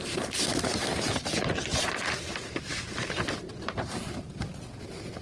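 Paper pages of a spiral-bound notebook being handled and turned, rustling and crinkling irregularly for a few seconds, then dying down near the end.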